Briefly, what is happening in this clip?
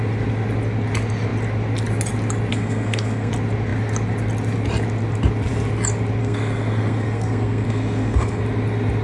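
A metal fork clinks and scrapes on a ceramic dinner plate now and then.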